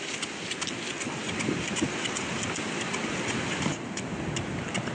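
Quick running footsteps, sneakers slapping on a concrete sidewalk about four or five times a second, over a steady hiss of wind.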